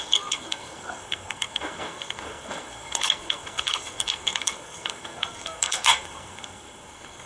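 Small plastic clicks and taps from a YAZAWA MW01SV battery tester as a coin-type battery is pressed and shifted against its contacts: a few near half a second in, a run around three and a half to four and a half seconds in, and the loudest single click about six seconds in.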